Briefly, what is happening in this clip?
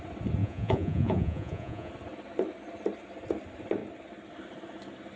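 Bottle gourd curry bubbling and sizzling steadily in a nonstick wok.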